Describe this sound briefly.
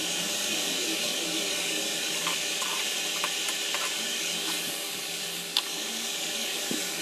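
Cubes of shakarpara dough deep-frying in hot oil in a pan.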